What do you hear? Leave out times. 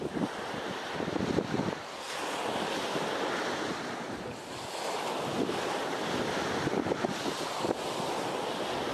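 Surf washing onto a sandy beach in slow swells, with wind buffeting the microphone.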